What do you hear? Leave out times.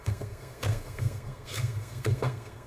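Hands opening a cardboard product box: a series of light taps, clicks and scrapes of cardboard as the lid is lifted.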